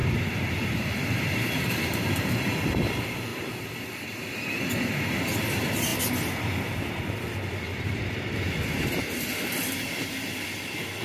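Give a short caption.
Freight train passing on the line, a continuous rumble of wagons on the rails that swells and eases, with a few sharp knocks.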